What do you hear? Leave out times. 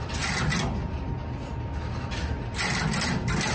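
Bell System No. 1 Crossbar telephone switch at work: bursts of relays and crossbar switches clicking and clattering as a call is set up through the line link, senders and markers, over a faint steady tone.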